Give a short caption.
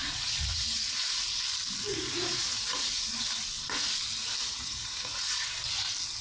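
Chicken cubes sizzling steadily in butter in a non-stick kadai, stirred with a spatula that knocks and scrapes against the pan a few times. The raw chicken is being seared until it turns white.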